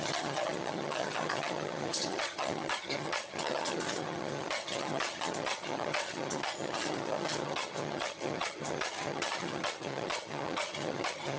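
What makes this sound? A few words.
hammer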